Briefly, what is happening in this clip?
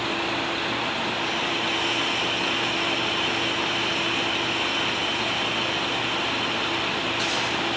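KiHa 185 series diesel railcar running at a standstill.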